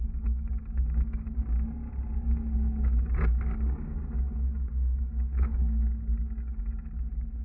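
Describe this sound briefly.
Motorcycle engine running at a steady note as heard from on the bike, under heavy wind rumble on the microphone.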